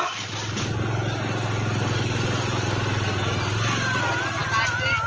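A motorbike engine running steadily at a constant note while the bike rides along, joined about three and a half seconds in by a steady high tone.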